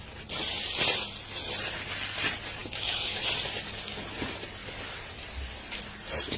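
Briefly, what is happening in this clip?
Rustling of clothing packed in plastic bags being handled.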